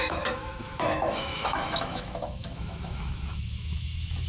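Adjustable wrench clinking against a nut and the metal hub of an air-conditioner condenser's fan guard as it is fitted and turned. There are several sharp metallic clinks, each with a short ring, in the first two seconds, then only quieter scraping.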